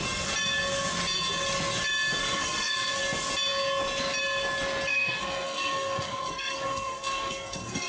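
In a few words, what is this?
steam locomotive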